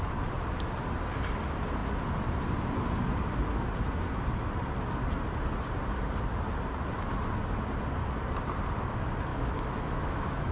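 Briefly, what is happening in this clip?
City street traffic: a continuous rumble of passing cars and vehicles, with a faint steady tone underneath.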